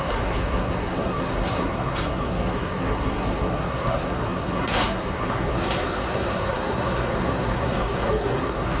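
A 717 series electric train stands at the platform with a steady hum. About four and a half seconds in, a single sharp thump is heard, typical of its doors shutting before departure, and a faint high whine begins just after.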